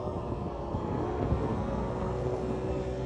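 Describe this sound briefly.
Honda Click scooter being ridden through city traffic: its small engine running steadily under continuous road and traffic noise.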